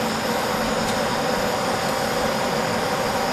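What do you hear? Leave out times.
Hugos portable mini air conditioner running with a steady mechanical hum and a higher whine.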